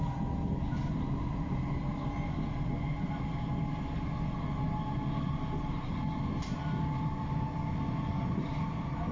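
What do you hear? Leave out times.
SMRT C151C metro train running at speed, heard from inside the carriage: a steady rolling rumble of wheels on track, with faint steady whining tones above it and a few light ticks.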